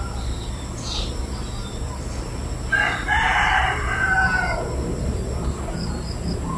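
A rooster crows once, a single call of nearly two seconds that falls in pitch at its end, about halfway through. A steady low hum runs underneath.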